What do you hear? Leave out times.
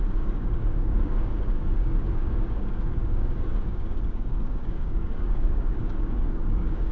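Steady road noise of a car driving on a highway, heard from inside the cabin: a constant low rumble of tyres and engine with no breaks.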